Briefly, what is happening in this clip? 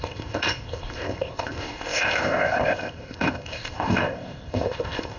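Parts being unpacked and handled on a metal table: irregular clicks, clatters and a few sharp knocks, with rustling of cardboard and plastic packaging.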